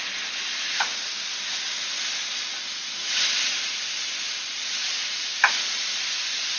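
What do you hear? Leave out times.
Onions and ground beef frying in oil in a pan.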